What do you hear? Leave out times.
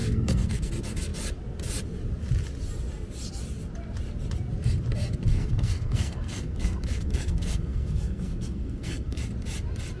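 A sanding sponge rubbed back and forth on a car's scratched plastic bumper, smoothing out the scratches in the paint.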